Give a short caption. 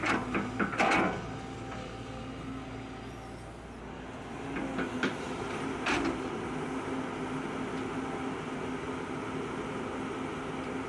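JCB tracked excavator's diesel engine running steadily while it digs and loads, with scattered clanks and knocks of bucket, rock and earth.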